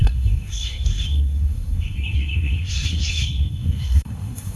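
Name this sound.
birds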